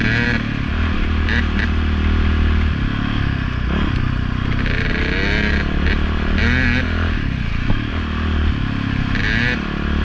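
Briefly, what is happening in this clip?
Dirt bike engine running as the bike is ridden over a rough dirt trail, its revs rising and falling with the throttle, with clattering and scraping from the bike over the bumps.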